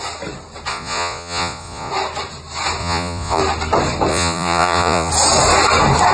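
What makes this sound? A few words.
dog sniffing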